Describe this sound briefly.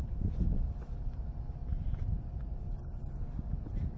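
Wind buffeting the microphone outdoors.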